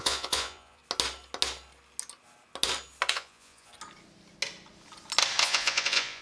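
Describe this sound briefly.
Metal knocks and clatter from the starter clutch and cup being worked off the flywheel of a Briggs & Stratton flathead.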